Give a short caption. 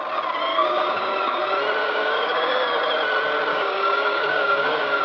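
Small electric motor and gear drive of a Kyosho Overland H2 Hummer RC car whining, its pitch wandering up and down with the throttle.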